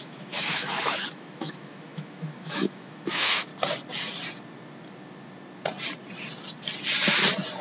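Sealed cardboard case being turned and handled, with the cardboard and hands rubbing and scraping in a series of short bursts and a brief pause about halfway through.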